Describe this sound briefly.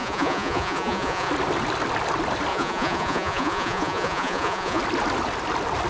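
A small river running, a steady rush of flowing water.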